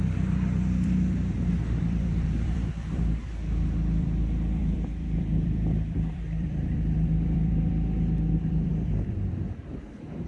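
A passenger boat's engine running with a steady, loud low drone under the rush of water and air on deck. The drone eases off near the end.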